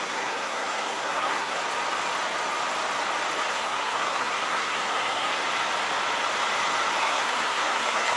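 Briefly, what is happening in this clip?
Steady running noise of a semi-truck, an even blend of engine hum and rushing noise with no breaks or sudden sounds.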